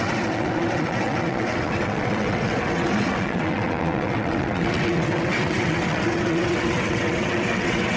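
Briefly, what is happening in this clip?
Tractor-mounted stone crusher driven by a New Holland T7200 tractor, grinding rock and soil: a loud, steady mechanical din with a constant drone and occasional clicks of stone.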